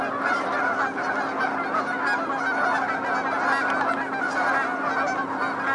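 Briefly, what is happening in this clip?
A large flock of Canada geese honking, many calls overlapping in a dense, unbroken chorus.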